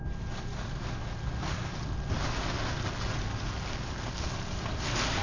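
SUV engine idling, heard from inside the cabin as a steady low rumble with a faint hiss.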